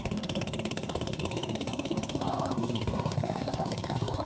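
Boat engine running steadily close by, a fast, even beat with no change in speed.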